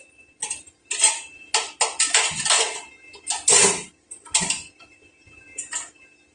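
Steel pieces being handled, set down and clamped with locking pliers on a concrete floor: a string of irregular light metallic clinks and clatters, busiest about one and a half to four and a half seconds in, over a faint steady hum.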